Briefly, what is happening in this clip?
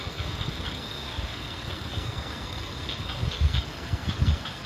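Night insects singing in the grass: a steady high trill broken by rapid chirping pulses, over a faint even hiss.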